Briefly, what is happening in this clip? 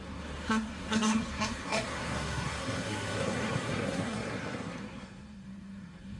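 Heavy diesel trucks passing close by with engines rumbling, and short truck horn blasts.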